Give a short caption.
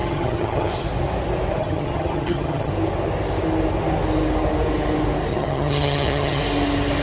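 MTR C-train metro car running on the Kwun Tong Line, heard from inside the passenger saloon: a continuous low rumble of wheels on rail.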